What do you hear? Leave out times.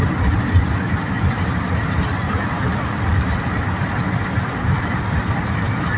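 Steady road and engine noise of a moving car, heard inside its cabin.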